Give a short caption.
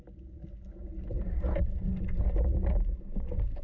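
Underwater sound through a camera housing mounted on a speargun: a low, uneven rumble of moving water that swells and fades, with scattered clicks and knocks.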